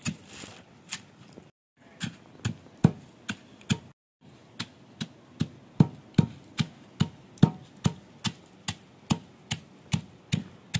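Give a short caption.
Stone pestle pounding dried tomato pieces in a stone mortar, grinding them to powder.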